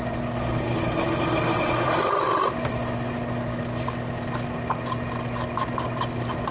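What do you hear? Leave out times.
Milling machine spindle running steadily while a center drill cuts through 1/8-inch steel angle iron into a wooden backing block.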